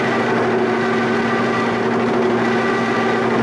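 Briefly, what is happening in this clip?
Giddings & Lewis 340T horizontal boring mill running, its spindle cutter machining a relief into the cast shaper frame to knock off high spots of casting flashing. A steady mechanical hum with a few held tones.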